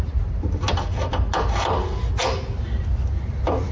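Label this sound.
wrench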